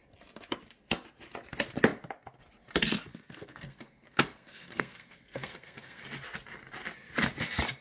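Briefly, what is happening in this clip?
Paper and cardboard packaging handled: irregular crinkling, rustling and sharp taps as a boxed product's paper manual and card inserts are pulled out and turned over.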